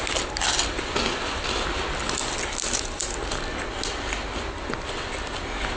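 Hanuta wafer with hazelnut-chocolate filling being bitten and chewed: quiet crunching with a few sharp crackles scattered through it, the sharpest about three seconds in.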